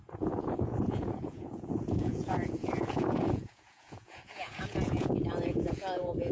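People's voices talking indistinctly, with a brief break of near silence about four seconds in.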